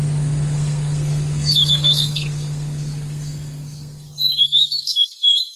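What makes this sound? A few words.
bird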